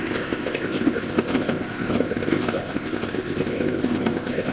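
Electric hand mixer running steadily on a high setting, its beaters whipping instant coffee, sugar substitute and boiling water into a foam in a stainless steel bowl, with a few short clicks.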